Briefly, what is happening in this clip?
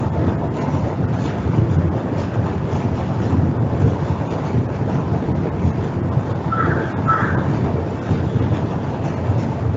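Steady low background noise: room rumble and microphone hiss picked up by a lecture recording.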